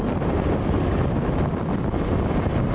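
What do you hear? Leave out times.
Wind rushing over the microphone of a moving motorcycle, with the motorcycle running steadily along a paved road underneath: a constant low rumble.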